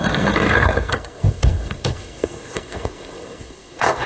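Pencil scraping along a drywall wall as a line is drawn against a spirit level. Then comes a single knock, and near the end a louder double clatter of tools being handled and set down.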